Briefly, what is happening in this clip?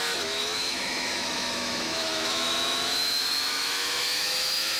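Yamaha R1 superbike's inline-four engine at racing pace, heard from the bike itself.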